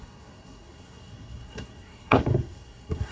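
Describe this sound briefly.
Wooden knocks as a freshly cut piece of benchwork board is set and tapped into place around a support column.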